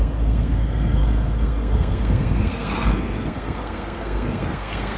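Truck's engine running and road noise heard from the cab while it drives slowly: a steady deep rumble, with a brief rise of hiss about three seconds in and again near the end.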